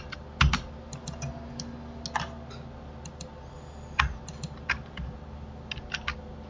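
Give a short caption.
Computer keyboard keys being pressed one at a time.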